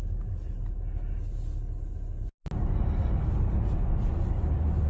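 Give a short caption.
Steady low road and engine rumble heard inside a moving car's cabin.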